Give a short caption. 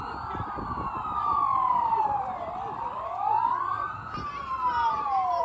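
Fire-and-rescue vehicle sirens wailing.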